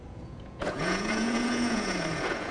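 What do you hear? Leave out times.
Electric mixer grinder blending carrot pieces with water into juice.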